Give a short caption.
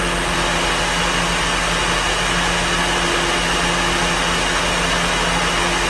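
Bridgeport J-series vertical milling machine running, its 3/4 hp single-phase motor and spindle giving a steady hum with a few held tones while the power quill feed slowly drives the quill down.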